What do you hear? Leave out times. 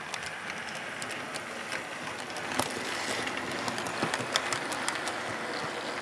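An OO gauge model train running along the track: a steady whir from the locomotive's motor and wheels, with fine clicking as the wheels pass over rail joints and points.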